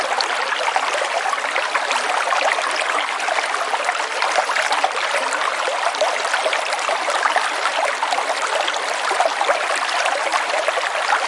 Fish Release
Fish being released into a river
fish, swimming